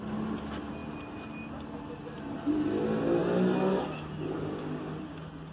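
A motor vehicle's engine running, rising in pitch and louder for about a second around two and a half seconds in. Under it is the faint ticking of wind-up mechanical alarm clocks.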